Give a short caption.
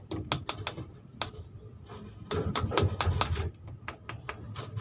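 Handling noise as a washing machine's motor capacitor is pulled out of its mount by hand: irregular sharp clicks and light plastic rattles in three short clusters.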